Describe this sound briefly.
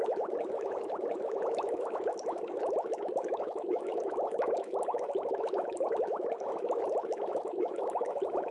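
Steady bubbling water: an aquarium-style underwater ambience of continuous fine bubbling, unchanging throughout.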